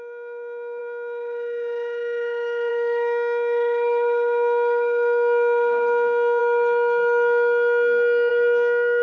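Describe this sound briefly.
A conch shell (shankh) blown in one long, unbroken note of steady pitch.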